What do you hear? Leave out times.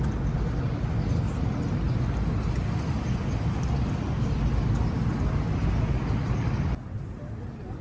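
Steady city traffic noise from cars driving past on the road.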